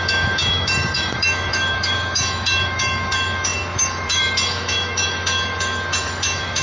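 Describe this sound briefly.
Railroad crossing bell ringing in a fast, even rhythm while a Metra bilevel commuter train passes over the crossing.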